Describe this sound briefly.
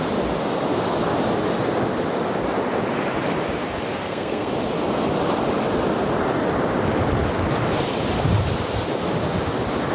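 Ocean surf breaking on a beach: a steady rushing wash of waves that swells and eases as each wave comes in, with wind buffeting the microphone in low thumps.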